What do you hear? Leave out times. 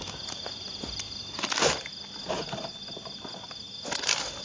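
Crickets and other night insects trilling steadily, under scattered sharp clicks, knocks and light clatter of camp gear being handled, including a metal lid set on a stainless steel pot.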